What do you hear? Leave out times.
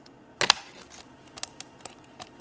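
Thin ice crackling and clicking as broken pieces are lifted away and a wooden stick pries at a carved ice snowflake.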